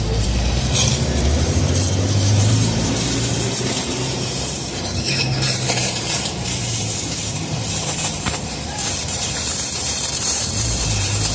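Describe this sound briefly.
Gas cutting torch hissing steadily as its flame burns inside a motorcycle muffler shell, cutting through the muffler's internal baffle.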